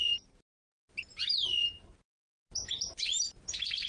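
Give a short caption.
European goldfinch singing in short separate phrases with brief pauses between, each made of quick notes that sweep down in pitch mixed with fast buzzy trills.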